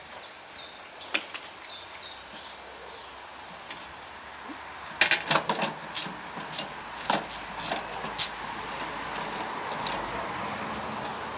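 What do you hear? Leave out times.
Knocks and clatter from metal parts being handled, with a few short squeaks.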